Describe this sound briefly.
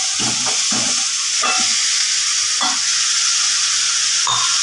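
Sliced snake gourd sizzling steadily in oil in a metal kadai.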